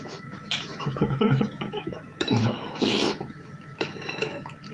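Close-up eating sounds of pelmeni in broth: a series of sharp, wet clicks from chewing and lip smacking, with a spoon knocking in the china bowl.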